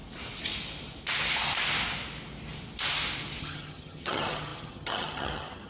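Table tennis ball struck and bouncing on paddle and table a handful of times: sharp clicks about a second apart, each trailing an echo off the hall's bare walls and floor.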